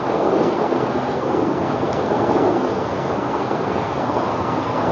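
Steady rushing noise of wind-driven, choppy lake water splashing around a floating dock, with a motorboat's engine running under it as the boat moves off.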